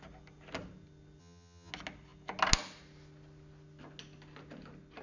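Scattered light clicks and knocks from the sash fittings of a top-swing window as its stoppers are released with pincers and the sash is lifted off the frame. The sharpest click comes about two and a half seconds in.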